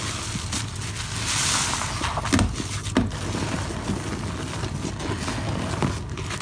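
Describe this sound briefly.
Soap-soaked sponges squeezed by hand in foamy water: wet squelching with crackling, popping suds.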